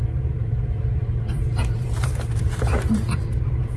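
Soft paper rustling and handling noises as the pages of a coloring book are turned, strongest around the middle, over a steady low hum.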